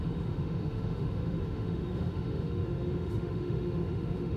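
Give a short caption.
Airbus A320 cabin noise heard from a seat over the wing while taxiing: the jet engines run at idle with a steady whine over an even low rumble.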